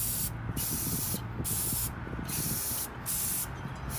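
Aerosol spray paint cans hissing in about five short bursts, each well under a second with brief gaps between, as paint is sprayed onto the surface of water in a tub.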